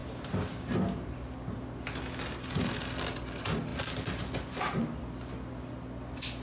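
Scissors cutting through packing tape on a cardboard box: a series of irregular snips, scrapes and crackles, over a faint steady hum.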